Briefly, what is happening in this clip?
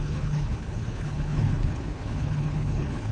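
Diesel engine of a farm machine running steadily, heard from inside its cab.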